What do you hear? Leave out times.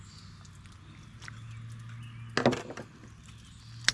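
Gloved hands handling a large sheepshead on a plastic cutting board, giving a scatter of short taps and knocks.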